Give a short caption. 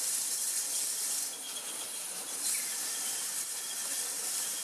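Steam locomotive, pannier tank No. 9681, running with its train, heard from the leading carriage: a steady mix of wheel-on-rail noise and steam hiss.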